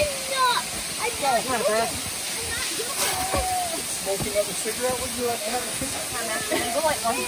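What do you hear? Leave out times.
Indistinct voices of several people talking and calling at a distance, with no clear words, over a steady background hiss.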